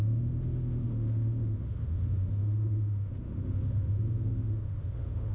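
A car engine running steadily at low revs, a loud, low rumble that holds its pitch throughout.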